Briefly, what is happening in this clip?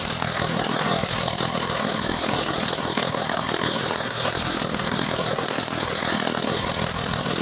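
Piston engine and propeller of a Cessna high-wing single-engine light aircraft running steadily on the ground before take-off.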